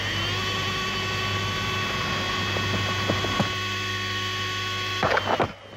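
A steady hum with several overtones that slides into pitch just after the start, holds, and cuts off about five and a half seconds in, over a constant mains hum. A few faint clicks come midway, and a couple of loud sharp knocks come just before the hum stops.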